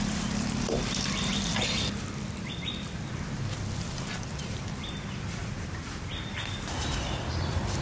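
A sharp metallic clank about a second in as a steel kadai is lifted off a clay stove, with a few lighter knocks just after. Then low outdoor background with a few brief bird chirps.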